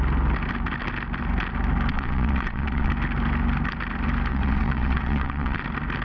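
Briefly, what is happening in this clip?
Onboard sound of a motorcycle riding at road speed: the engine runs steadily.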